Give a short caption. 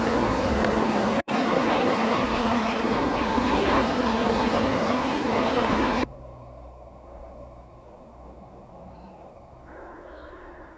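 A high-pressure washer jetting water onto a rusty hand saw blade lying on concrete: a loud, steady hiss of spray over a steady pump hum.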